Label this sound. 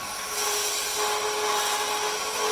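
wood lathe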